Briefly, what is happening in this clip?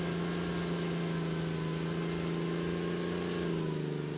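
Diesel engine of a Saurer SPzA1San tracked armoured vehicle running under way.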